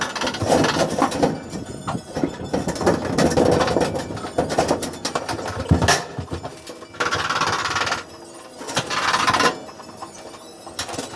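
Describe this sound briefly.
Light-gauge steel studs and track clanking and clicking as they are handled and fitted together.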